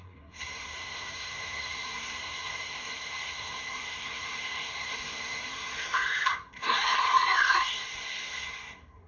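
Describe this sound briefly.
An electric power tool running in long steady stretches.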